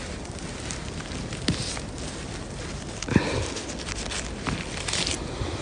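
A gloved hand rustles through moss, grass and pine needles and pulls up a cluster of small wild mushrooms. Scattered crackles, with a brief tearing, hissing sound about five seconds in.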